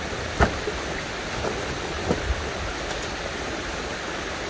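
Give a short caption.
Steady rush of running spring water, with a scattering of sharp knocks of stone on stone as rocks are stacked into a dry stone wall.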